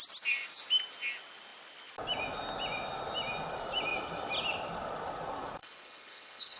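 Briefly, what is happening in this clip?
Songbirds singing: quick high trills and chirps, and a run of lower repeated whistled notes.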